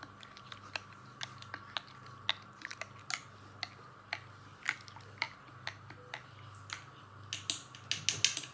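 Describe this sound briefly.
A metal spoon stirring a thick blended drink in a tall drinking glass, clinking against the glass in irregular taps.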